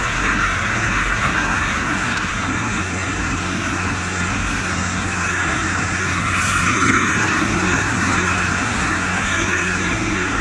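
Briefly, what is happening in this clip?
Cat DP150 diesel forklift's engine idling steadily.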